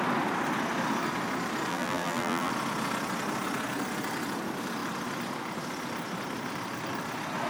Campo Grande, Lisboa, Portugal - To the Lusófona University
Recording from a Iphone at Lusófona University.